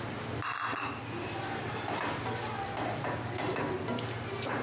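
A silicone spatula stirring chopped tomatoes through hot gravy in a pan, with a clatter about a second in and several short scrapes after it, over a light sizzle.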